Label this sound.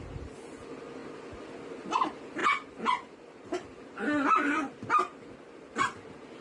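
dog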